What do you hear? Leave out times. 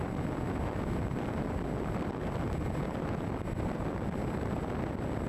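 Wind rushing over the onboard camera's microphone on a Bixler 2 foam RC plane in flight, mixed with the steady drone of its electric motor and propeller.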